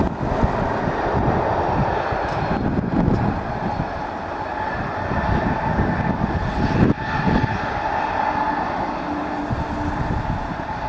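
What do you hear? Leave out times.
Jet engine noise from a Boeing 767 freighter rolling out along the runway just after landing.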